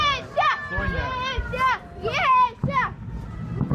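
A child's high-pitched shouts and squeals of excitement, followed near the end by a few sharp bangs from the fireworks display.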